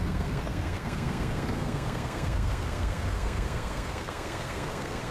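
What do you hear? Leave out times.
Heavy rain pouring down onto a paved street, a steady hiss with low rumbling underneath.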